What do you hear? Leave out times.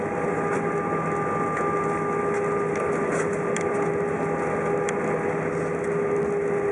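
Airbus A320 cabin noise on the ground after landing.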